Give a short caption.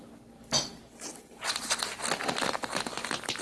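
Flexible plastic dryer tube crinkling and crackling as a hand squeezes and rustles its open end.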